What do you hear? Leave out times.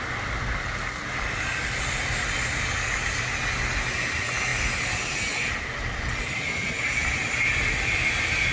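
Wind buffeting the phone's microphone as a steady low rumble, over a constant outdoor hiss.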